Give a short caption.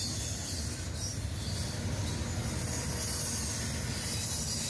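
Double-stack intermodal container cars of a freight train rolling past at speed: a steady, loud low rumble of steel wheels on rail, topped by a high hiss with thin whining tones from the wheels.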